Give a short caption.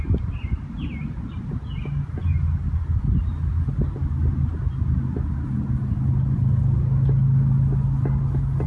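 Birds chirping in short scattered bursts over a low, steady background rumble, with occasional faint knocks.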